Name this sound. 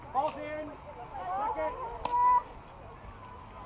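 softball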